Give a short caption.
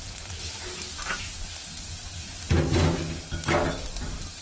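Ginger and garlic sautéing in oil in a granite-coated saucepan: a steady sizzle while they are stirred, cooked only lightly so they do not brown.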